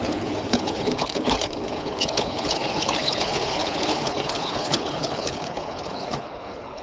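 Bachmann G scale model diesel train running on garden railway track, its electric motor whirring steadily and its wheels clicking irregularly over the rail joints, heard from close on board the train. The running gets a little quieter near the end.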